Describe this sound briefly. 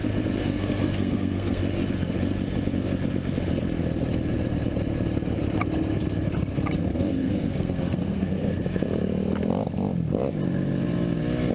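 Four-stroke Yamaha dirt bike engine running hard along a rough trail, its pitch rising and falling with the throttle. Scattered knocks and clatter come from the bike going over the bumpy ground.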